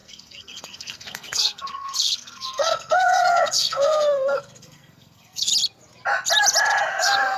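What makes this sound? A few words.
chicken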